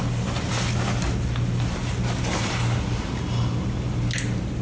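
Steady low hum with faint scattered rubbing and handling sounds, and one short, sharp scrape about four seconds in.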